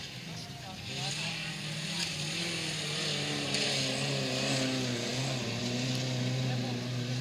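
Autocross race cars' engines running hard on a dirt track, several at once, growing steadily louder as the cars come closer.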